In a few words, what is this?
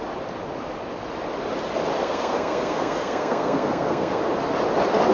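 waves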